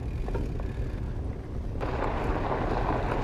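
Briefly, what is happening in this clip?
Fat bike rolling over a dirt trail, heard from a camera mounted on its handlebars: a steady low rumble with small clicks and rattles.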